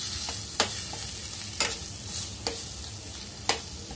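Metal spatula stirring boiled potato cubes through masala paste frying in a stainless steel pan: a steady sizzle with a sharp clack of the spatula against the pan about once a second.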